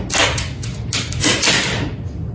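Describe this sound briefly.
A pry bar breaking loose the wooden edge trim and ceramic tiles of an old tiled countertop.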